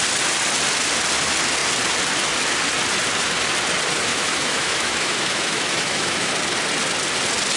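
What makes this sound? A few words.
car wash brush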